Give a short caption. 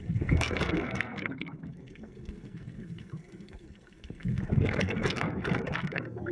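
Scuba diver breathing underwater through a regulator.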